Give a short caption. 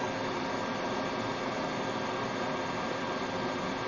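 Custom-made solder fume extractor's fan running with a steady whir and a constant hum.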